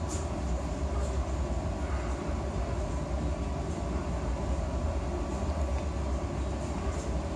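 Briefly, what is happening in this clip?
Steady running rumble of the Argo Parahyangan passenger train on the rails, heard from inside a coach, with a few faint clicks.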